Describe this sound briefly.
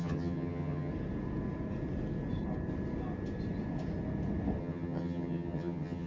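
Steady rumble of a moving passenger train heard from inside the carriage, with a faint high steady whine over it.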